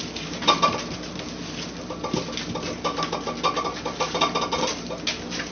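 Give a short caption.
Four-week-old Doberman puppies' claws clicking and pattering on a vinyl tile floor as they scramble about, with a few short high squeaks and whimpers from the puppies.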